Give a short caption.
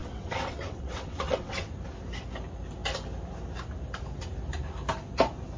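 Small cardboard boxes and their contents handled: light scraping and rustling with scattered clicks and taps.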